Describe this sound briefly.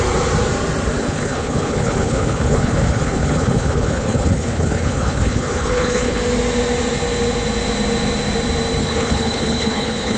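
Supply fan of an AAON rooftop unit, driven by a Baldor motor fitted with new bearings, running: a steady rush of air with a low hum.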